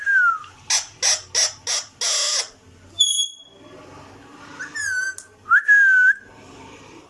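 Indian ringneck parakeet calling. A short falling whistle is followed by a quick run of five harsh squawks, the last one longer. Three more clear whistles come over the next few seconds, one of them rising and then held.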